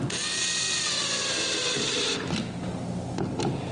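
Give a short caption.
Spectre cord drawn tight against the plastic rudder cap and its screws as it is wrapped, making two long hissing rubs.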